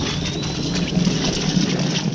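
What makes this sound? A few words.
horses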